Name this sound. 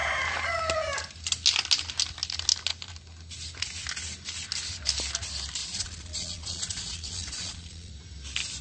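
rooster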